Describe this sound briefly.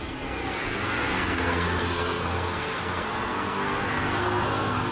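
Street traffic.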